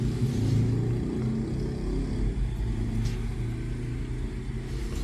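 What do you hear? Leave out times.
A low steady rumble with a faint hum, slowly fading.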